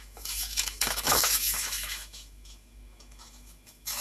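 Paper rustling and a few sharp handling noises as a sheet of paper is picked up. Near the end a folding knife's plain edge starts slicing through the paper with a steady hiss, as a sharpness test.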